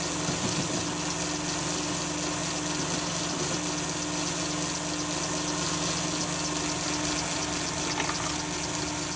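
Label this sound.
lathe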